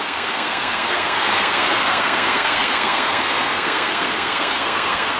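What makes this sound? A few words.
stream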